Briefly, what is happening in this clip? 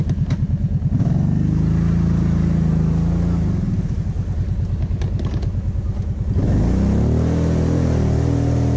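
Kawasaki KVF 750 Brute Force quad's V-twin engine revving up and down repeatedly while it drives through deep mud, dropping back to a lower note a few times before picking up again.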